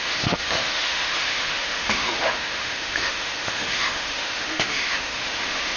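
Chopped okra with onion and tomato sizzling in hot oil in a pan while being stirred, the spoon scraping and knocking against the pan a few times, the loudest knock about half a second in.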